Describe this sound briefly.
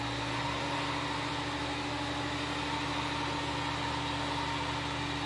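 Carpet extractor's vacuum motor running steadily as a hot-water extraction wand is drawn across an area rug, sucking the water back out of the pile. Its hum shifts in tone several times.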